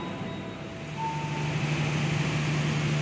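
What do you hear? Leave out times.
KRL electric commuter train running past a station platform.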